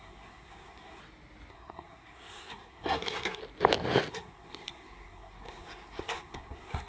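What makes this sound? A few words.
handling noise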